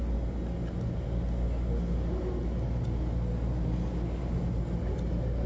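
A loud, steady, low rumble of background noise, with a few faint short tones in the middle.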